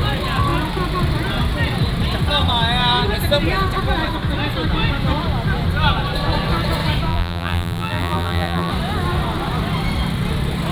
Zhenbei St., Qingshui Dist. - vendors selling sound
Market vendors selling sound
Taichung City, Taiwan